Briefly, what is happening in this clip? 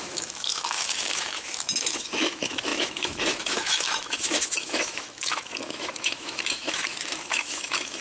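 Close-miked chewing of a soft biscuit.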